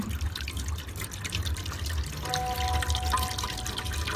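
Mango juice dripping and trickling through a mesh strainer into juice in a pot as a hand squeezes the pulp, with many small quick drips and splashes. A faint steady tone comes in about halfway through.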